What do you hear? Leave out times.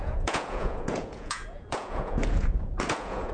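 Gunfire from several shooters firing at once: about ten sharp, irregularly spaced gunshots, some nearly overlapping.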